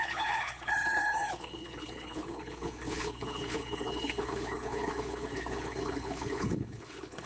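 A rooster crows once, lasting about a second and a half near the start, over the steady sound of water running into a plastic water jug.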